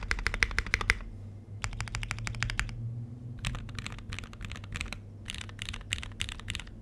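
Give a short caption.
Typing on a Moment custom mechanical keyboard with retooled Cherry MX Black linear switches, a polypropylene plate and GMK keycaps.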